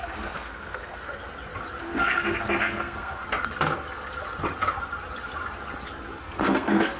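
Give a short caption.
Crane toilet flushing: water rushing and swirling down the bowl and running on steadily.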